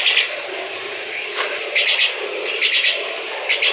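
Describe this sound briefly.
Starling chick calling.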